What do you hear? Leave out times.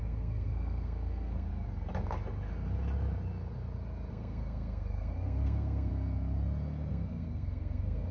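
BMW E46 sedan's engine running as the car creeps forward at low speed, its note rising and falling.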